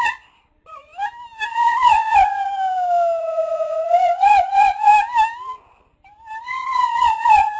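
Dog howling: long drawn-out howls that dip in pitch and then waver up and down near their ends, one after another with two short breaks for breath.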